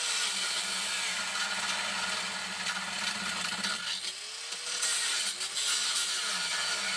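Handheld angle grinder cutting into a car's steel K-frame (front subframe): a steady, loud grinding as the disc bites into the metal. About halfway through the note sags and recovers a couple of times as the load changes.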